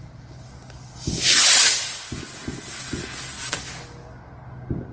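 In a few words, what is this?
firework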